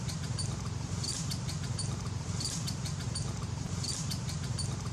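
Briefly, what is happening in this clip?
Outdoor ambience.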